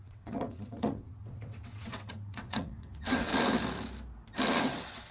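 Hand tools being handled against a sheet-metal tool cart: a few small clicks, then two loud rattling, scraping bursts of about a second each, starting a little past halfway.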